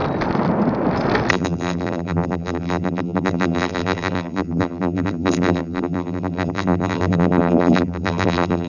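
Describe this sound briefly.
Superpedestrian electric scooter riding along a paved path: wind buffets the microphone and the wheels rumble and rattle over the surface.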